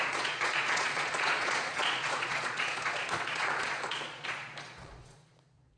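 Audience applauding, many hands clapping, fading out near the end, over a steady low electrical hum.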